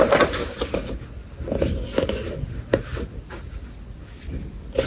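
Paper page of a picture book being turned and handled: a soft rustle and flap of the page, loudest right at the start, then a few fainter rustles about two seconds in.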